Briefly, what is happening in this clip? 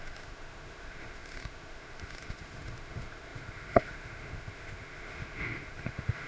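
A hooked largemouth bass splashing at the surface as it is reeled in on a spinning reel and landed at the bank, with several sharp knocks and clicks from the tackle and handling.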